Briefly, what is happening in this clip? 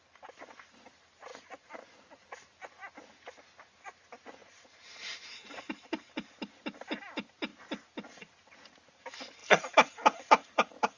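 Akita puppies, twelve days old, squeaking and grunting as they jostle to nurse on their mother.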